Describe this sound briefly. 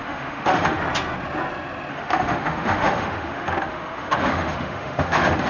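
Autocar ACX garbage truck with a DaDee Scorpion automated side-loader arm grabbing, lifting and dumping trash carts over its running engine: a long run of loud bangs and clatter as the carts are shaken out and set down.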